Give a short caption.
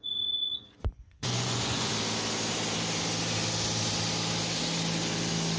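Pressure-washer lance spraying foam and water onto a polyethylene vehicle tub: a steady hiss.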